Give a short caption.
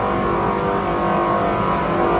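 A steady engine or motor running at a constant pitch, a continuous hum without breaks.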